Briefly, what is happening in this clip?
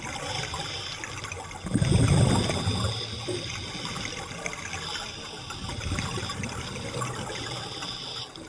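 Water.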